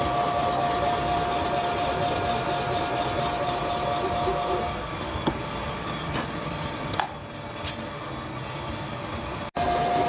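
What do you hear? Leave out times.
Valve-seat cutting machine's spindle cutting a valve seat bore in an Isuzu 4BD1 diesel cylinder head: a steady whine with a fast, fine chatter from the cutter, in two spells.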